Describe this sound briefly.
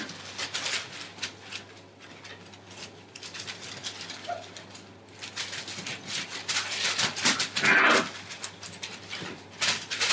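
Five-week-old Entlebucher Mountain Dog puppies scampering and tussling on newspaper, the paper crinkling and rustling under their paws in uneven bursts.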